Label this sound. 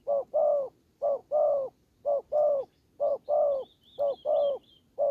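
dove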